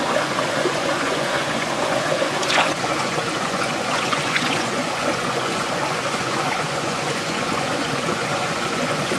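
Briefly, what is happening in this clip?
Shallow stream running steadily over rocks, with a few splashes and clicks of vegetables being rinsed in the water.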